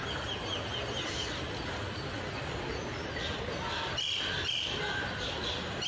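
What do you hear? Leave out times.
Red-vented bulbul singing.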